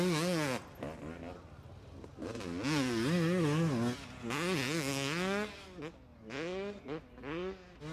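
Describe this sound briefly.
Motocross dirt bike engine revving in repeated bursts, its pitch rising and falling as the rider works the throttle, with short lulls between.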